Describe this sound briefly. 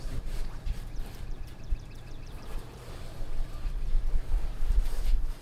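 Irregular rubbing, scraping and knocking as a windshield is worked out of the body of a 1962 Willys wagon, over a steady low hum.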